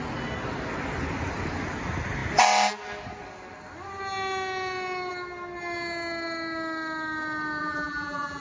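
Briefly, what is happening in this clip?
Fire engine responding.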